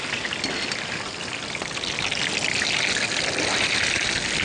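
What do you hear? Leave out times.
Karimeen (pearl spot) fish deep-frying in hot coconut oil in a large metal wok: a steady sizzle and bubbling of the oil.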